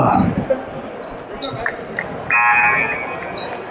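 Players' voices in a large gymnasium: a short loud voice at the very start and a drawn-out distant call about two and a half seconds in, over a low murmur, with a few faint taps or sneaker squeaks in between.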